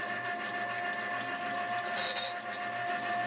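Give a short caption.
Electric tomato strainer (passata machine) running under load, its motor giving a steady whine as boiled tomato pulp is pressed through it.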